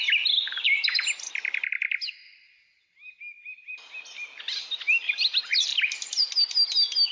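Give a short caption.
Songbirds chirping and singing in quick, repeated short phrases.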